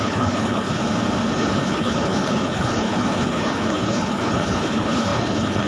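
Spray booth extraction fan running, a loud, steady drone with an even rushing hiss that does not change, even when the spray gun stops.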